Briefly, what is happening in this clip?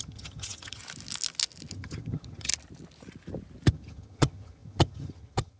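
Fresh green leaves rustling and crinkling as hands fold and press them into a tight wrap, with scattered crackles.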